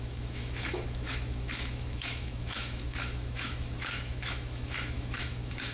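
Stainless steel pepper mill being twisted by hand, grinding black pepper: an even run of short sharp clicks, about two a second.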